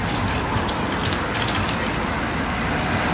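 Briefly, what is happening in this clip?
Street traffic noise.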